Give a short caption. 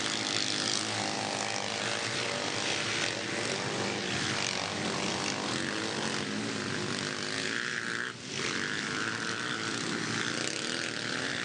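Several racing quad (ATV) engines running hard together, their overlapping pitches rising and falling continually as they rev and ease off around the track.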